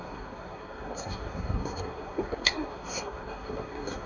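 Close-up mouth sounds of a person eating rice and pork by hand: chewing with wet lip smacks and short sharp mouth clicks, one louder click about two-thirds of the way through.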